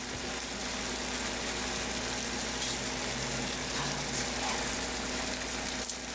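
Chicken wings frying in a stainless steel pan, a steady sizzle, while barbecue sauce is poured over them.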